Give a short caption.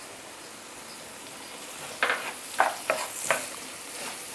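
Chopped onions and green chillies sizzling in hot peanut oil in a nonstick kadai, with a steady hiss.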